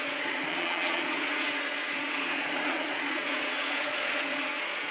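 Hoover Turbo U2198 upright vacuum cleaner running steadily, its motor giving a loud, even hiss over a steady hum. The hum drops out about four and a half seconds in.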